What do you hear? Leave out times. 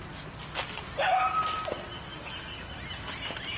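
Birds chirping and calling outdoors.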